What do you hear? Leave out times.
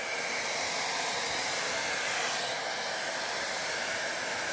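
Handheld hair dryer blowing continuously, a steady tone under the rush of air.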